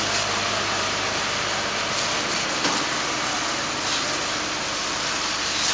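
Steady rushing hiss of a fire hose spraying water onto a burning car, over the low steady hum of the fire engine's engine and pump. A brief knock about halfway through.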